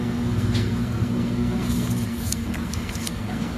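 Cardstock die cuts handled and laid down on a wooden table: a few soft rustles and light taps, over a steady low hum.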